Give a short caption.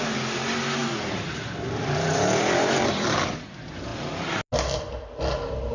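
Range Rover Sport SVR's supercharged 5.0-litre V8 revving and accelerating in repeated bursts, the exhaust note rising and falling in pitch. Between revs, a run of sharp exhaust pops and bangs.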